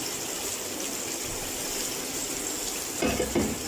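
Flour-coated eggplant slices frying in hot oil in a pan, a steady sizzle. About three quarters of the way through come two short knocks.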